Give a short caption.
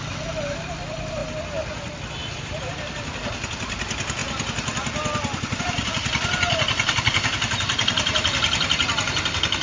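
Electric suburban local train running past close by.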